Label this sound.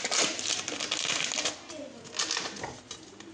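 paper packet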